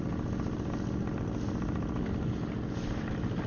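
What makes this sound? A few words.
boat engine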